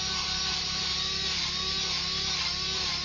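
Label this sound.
power tool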